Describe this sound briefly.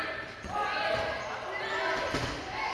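Dodgeballs bouncing and smacking on a hardwood gym floor.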